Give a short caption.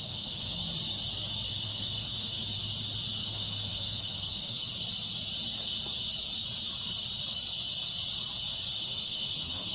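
Steady chorus of insects chirring, a dense high-pitched sound that holds at one level throughout, with a faint low hum underneath.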